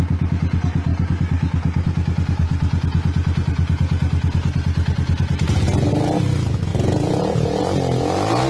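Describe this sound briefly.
Yamaha Sniper 150 single-cylinder four-stroke engine running through a NOB1 Titan series aftermarket muffler, idling steadily with an even exhaust beat.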